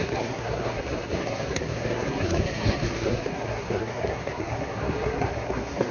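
Wind buffeting the microphone as a low, fluttering rumble, with choppy water splashing against a small boat.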